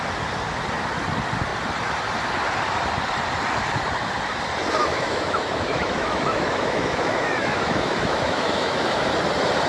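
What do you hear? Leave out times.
Ocean surf breaking close by and washing up the sand in a continuous rush of foam.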